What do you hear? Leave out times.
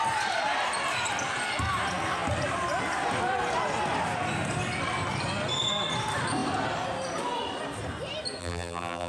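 Basketball game in a gym: the ball bouncing on the hardwood court and a few short high sneaker squeaks, under the chatter and calls of spectators in the stands.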